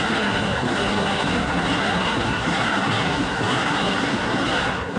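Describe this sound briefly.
Japanese level-crossing warning bell ringing steadily.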